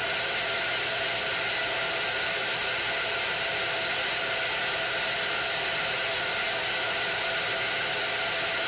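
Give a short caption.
K40 CO2 laser cutter running while it engraves a tumbler turning on a rotary attachment. It makes a loud, steady fan-like whir with several constant high whines.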